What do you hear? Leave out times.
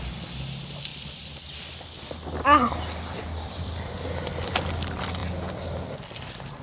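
Wood fire burning in a steel fire pit, hissing with a few sharp crackles, over a low steady hum.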